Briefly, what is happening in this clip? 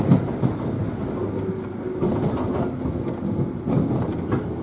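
103 series electric train running, heard from inside the passenger car.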